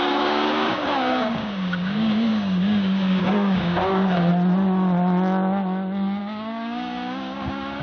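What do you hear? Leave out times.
Racing car engine driven hard: its pitch climbs and drops back at gear changes a few times, wavers briefly, holds steady.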